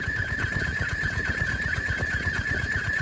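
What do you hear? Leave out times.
Kubota diesel engine running hard, belt-driving a troublesome Amanco stationary engine to turn it over.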